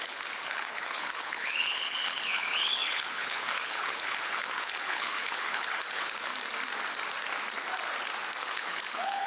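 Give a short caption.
Audience applauding steadily.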